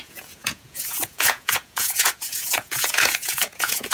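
A deck of tarot cards being shuffled by hand: a steady run of short, sharp card flicks and slaps, about three to four a second.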